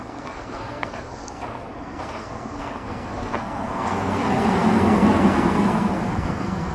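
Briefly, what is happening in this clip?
A car passing along the street.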